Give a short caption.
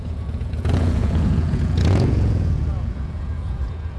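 Motorcycle engines rumbling along a busy street.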